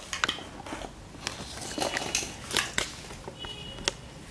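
Scattered light clicks and knocks of plastic toy doctor-kit pieces being picked up and handled.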